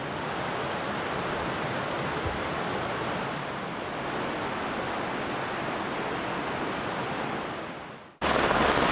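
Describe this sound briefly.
River water flowing with a steady rush.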